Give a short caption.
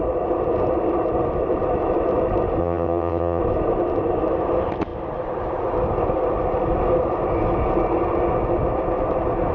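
Riding noise of a bicycle: a steady hum with gusty low wind rumble, and a few sharp clicks and clatters.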